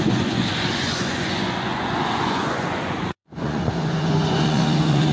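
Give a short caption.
Highway traffic noise: a steady rush of tyres and wind from vehicles on the road.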